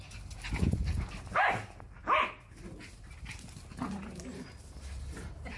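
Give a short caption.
Schipperke dogs barking during play.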